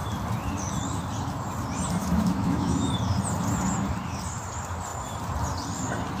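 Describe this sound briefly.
A large herd of guinea pigs eating chopped vegetables: a dense, busy crunching and chewing, with many short high chirps scattered over it.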